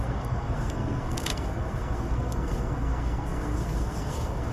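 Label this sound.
engine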